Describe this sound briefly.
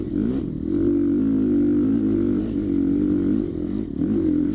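KTM dirt bike engine heard up close from on board, revving up and down continuously with the throttle while riding a twisty wooded trail. It eases off briefly now and then and picks back up sharply.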